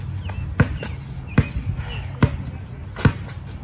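A basketball being dribbled on an asphalt court: five sharp, evenly spaced bounces, a little more than one a second.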